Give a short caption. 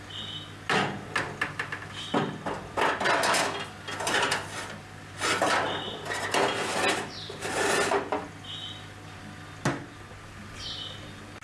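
A metal roasting tray clattering and scraping on the wire rack of a countertop electric oven as it is slid in, with a run of irregular knocks.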